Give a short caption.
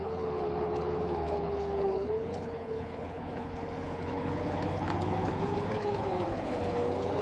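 M270 tracked rocket launcher driving: engine and running gear running steadily.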